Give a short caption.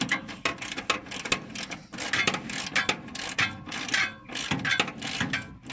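Ratchet wrench on a socket extension clicking rapidly as the radiator's securing bolts are wound out.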